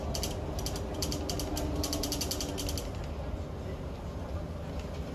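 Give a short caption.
Cabin sound of a 2002 Jelcz 120M/3 city bus underway.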